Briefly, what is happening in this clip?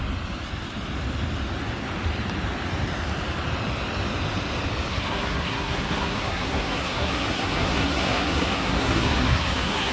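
Floodwater pouring over a river weir.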